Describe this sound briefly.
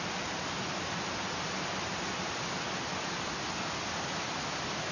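A huge waterfall's loud, steady rush of falling water.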